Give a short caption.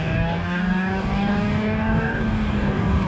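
Rotax DSB two-stroke kart engine at racing speed, its revs dropping and climbing again several times.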